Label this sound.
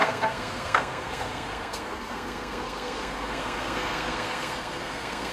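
traffic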